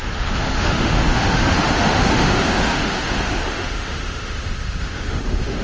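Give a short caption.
Surf breaking and washing up a sandy beach, swelling and ebbing as each wave comes in, with wind rumbling on the microphone.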